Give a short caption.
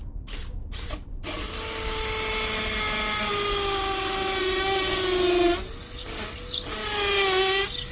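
Makita cordless driver running screws into wood.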